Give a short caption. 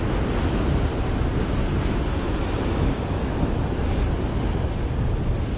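Surf breaking against a rocky cliff, mixed with wind buffeting the microphone: a loud, steady rushing noise.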